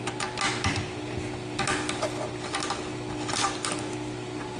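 Light, irregular metal clicks and ticks, in small clusters, as a small hand tool works loose the screws holding the scale applicator device, with a faint steady hum under them.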